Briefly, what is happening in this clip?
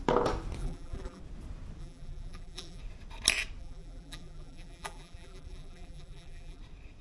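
Hand work on small parts: scattered sharp clicks and scraping.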